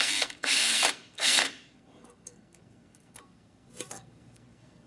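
Cordless drill running in three short bursts, backing out the screws that hold a lamp socket to a metal mounting plate. A few light clicks and one short rattle follow about four seconds in.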